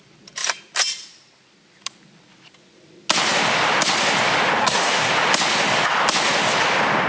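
Palmetto State Armory AR-10-style .308 semi-automatic rifle fired five times in steady succession, about one shot every three-quarters of a second. Each shot echoes, and the echo dies away over a second or so after the last shot.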